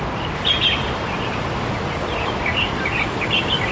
Bridge, Bird sounds
Zoom H2n MS+XY